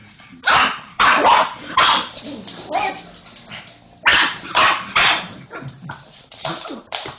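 Pug barking excitedly at a vacuum cleaner: a quick run of loud, sharp barks about half a second in, then another around four seconds in, with smaller yaps between and after.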